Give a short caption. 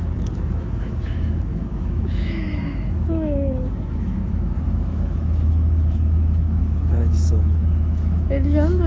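Steady background noise of an airport boarding area with aircraft nearby, a rushing hiss over a low rumble.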